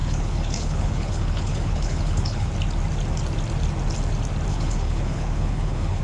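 Liquid epoxy primer pouring from a can into a plastic mixing cup, with small splashy trickling sounds. A steady low hum from the running shop heater sits underneath.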